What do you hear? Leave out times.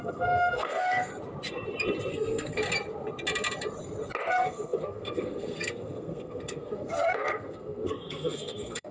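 Bicycle tyre rolling over a row of water balloons, bursting them one after another with sharp pops and splashes.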